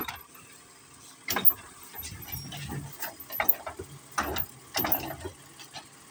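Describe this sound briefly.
Automated side-loading garbage truck running while its lifting arm tips a wheeled trash cart into the hopper.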